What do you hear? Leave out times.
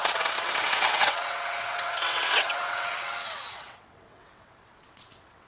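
Oregon battery chainsaw running in long cutting bursts, its motor whine rising and falling over a bright chain hiss.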